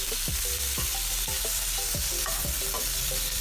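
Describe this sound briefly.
Shrimp sizzling in a hot skillet as they go in and are stirred, the spatula clicking and scraping against the pan.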